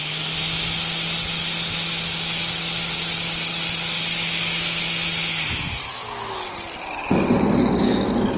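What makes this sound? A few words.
miter saw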